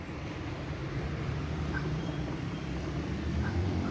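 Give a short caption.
A motor vehicle's engine drawing near and passing in street traffic.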